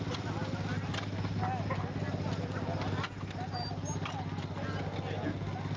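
An engine running steadily, a low even hum that dips slightly a little past halfway, with people talking over it.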